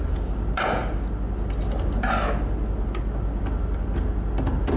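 Screwdriver and wire handling at the screw terminals of a plastic relay socket: two sharp clicks, one about a second in and one near the end, with a soft rustle between.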